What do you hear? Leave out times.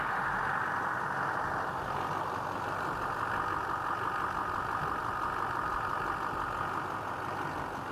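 Freshly rebuilt Duramax 6.6-litre V8 turbodiesel idling steadily after its first start following a head gasket and head stud job.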